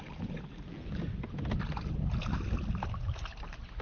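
Wind buffeting the microphone over open water, with a few short splashes about halfway through as a small hooked fish thrashes at the surface beside the kayak.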